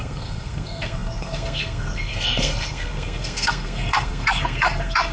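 Indian ringneck parakeet giving a quick run of about six short, sharp chirps in the last two seconds, about three a second.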